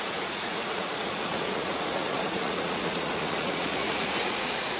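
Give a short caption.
Train headed by V/Line P class diesel locomotives P18 and P14 approaching and passing, a broad rumble of engines and wheels on rail.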